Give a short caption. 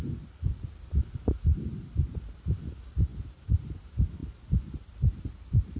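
Human heartbeat recorded through the chest wall: dull low thumps in a steady rhythm, with a low rumble between beats, while the chest is repeatedly pressed in. A faint steady high whine runs underneath.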